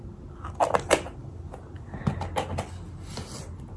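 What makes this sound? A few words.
soap pump bottle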